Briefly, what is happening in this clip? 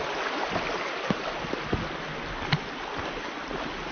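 A small, shallow stream rushing steadily over rocks. A few short knocks sound over it.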